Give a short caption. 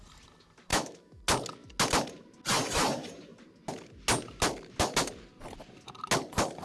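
A rapid volley of shotgun fire from several hunters at geese.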